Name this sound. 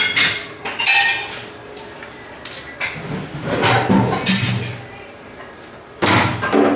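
knocks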